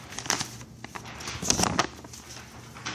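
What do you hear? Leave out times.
Rustling and scattered knocks and clicks of something brushing over and against the recording phone.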